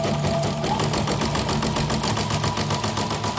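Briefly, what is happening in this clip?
YOKO computerised embroidery machine stitching, its needle working in a fast, even clicking rhythm over the whine of its motor.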